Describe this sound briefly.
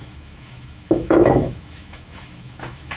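Hands pressing and patting a piece of bread dough flat into a disc on a silicone pastry mat over a table.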